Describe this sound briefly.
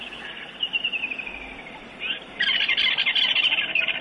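Woodland kingfisher calling.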